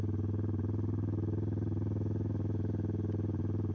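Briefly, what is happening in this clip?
Kawasaki Ninja 650's parallel-twin engine running at steady, near-constant revs.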